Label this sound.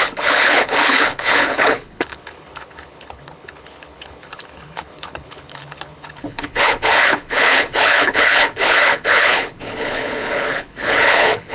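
linear rail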